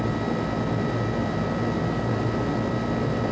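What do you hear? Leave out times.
Heil packaged HVAC unit running.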